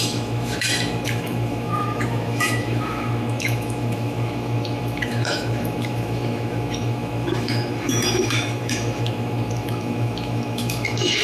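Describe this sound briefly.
Metal fork and spoon clicking and scraping now and then against a stainless steel bowl of noodle soup, with soft chewing, over a steady low hum.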